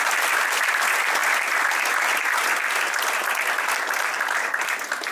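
Audience applauding: many hands clapping together, thinning out and fading away near the end.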